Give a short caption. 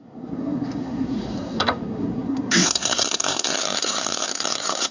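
Electric welder stitch-welding a steel bracket onto a car's bulkhead.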